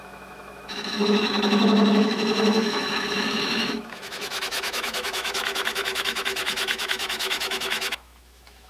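Turning tool cutting into the end of a black walnut pepper grinder blank spinning on a wood lathe, then sandpaper held against the spinning wood with a fast, even scratching. The scratching cuts off suddenly near the end, leaving only the lathe's faint steady hum.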